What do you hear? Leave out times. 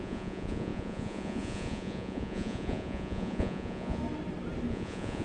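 Passenger express train running along a station platform, heard from on board: a steady rumble of wheels on the rails.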